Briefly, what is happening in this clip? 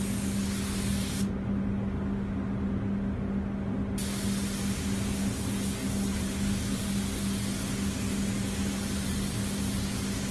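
Rongpeng R802 gravity-feed air spray gun hissing steadily as it sprays paint.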